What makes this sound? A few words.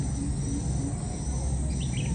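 insects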